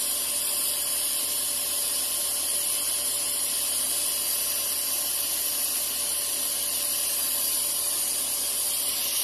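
Bridgeport EZ-Trak milling machine spindle running steadily with a drill bit being fed down into the workpiece, a constant whine over a loud steady hiss.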